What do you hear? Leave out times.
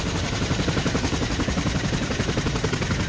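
Boeing CH-47 Chinook tandem-rotor helicopter running on the ground with both rotors turning: a loud, steady, rapid chop of rotor blades over engine rush.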